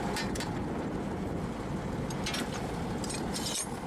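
T-150K tractor's diesel engine idling steadily. Steel wrenches clink in a metal toolbox a few times over it.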